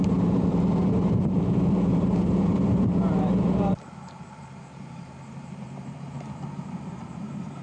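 Vehicle engine drone and road noise heard from inside the moving vehicle, a steady low hum. It cuts off abruptly about halfway through, leaving a much quieter, steady outdoor background hiss.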